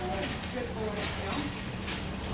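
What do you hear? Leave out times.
Indistinct voices over a steady hum.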